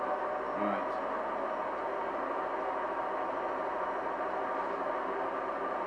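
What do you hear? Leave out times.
A steady hum with several held tones at an even level.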